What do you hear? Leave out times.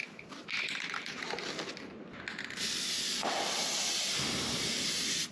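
Aerosol spray-paint can spraying: a few short hissing bursts.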